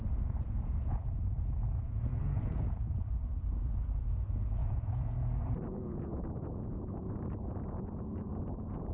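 Can-Am ATV engine running under throttle, with heavy wind buffeting on the microphone. About six seconds in, it cuts to a side-by-side's engine and wind, a little quieter.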